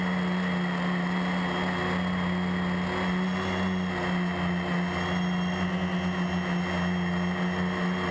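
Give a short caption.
Rotor Concept HPQ1 quadcopter's motors and propellers running steadily in flight, heard close up from the craft's onboard camera. There is a low hum with higher whines that waver slightly in pitch.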